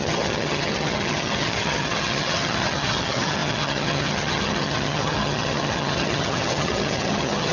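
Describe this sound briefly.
CSX freight train's cars rolling past, their steel wheels on the rails making a steady, loud running noise.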